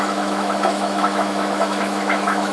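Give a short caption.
Aquarium water bubbling steadily from the tank's aeration or filter, over a constant low electric hum from its pump.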